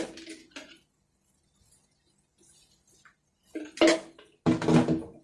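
Short bursts of cookware clatter: a wooden spatula scraping and knocking in a stainless-steel frying pan, once at the start and twice more about three and a half and four and a half seconds in.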